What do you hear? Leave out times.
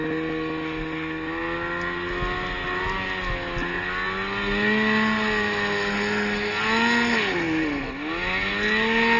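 Mountain snowmobile engine revving hard and easing off again and again as the sled ploughs through deep powder.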